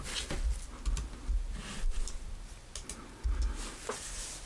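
Computer keyboard: a handful of separate keystrokes with pauses between them, along with a few low thumps.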